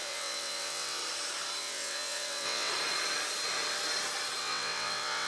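Euro Fine EF6239 1000-watt handheld vacuum cleaner running with a steady high whine, its hose and brush nozzle working on a sofa cushion. A little under three seconds in it gets slightly louder and its lower tone drops away.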